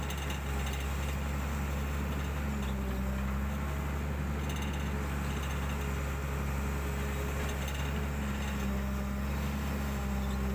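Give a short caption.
Excavator's diesel engine running steadily under working load, its note shifting a few times as the arm and bucket move through the mud.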